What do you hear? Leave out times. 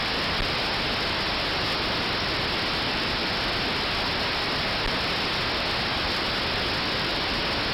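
Loud, steady static hiss, even and unchanging, with no other sound heard through it.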